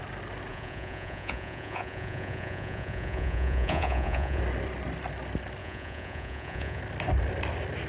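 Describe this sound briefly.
Plastic Lego bricks being handled and pressed together.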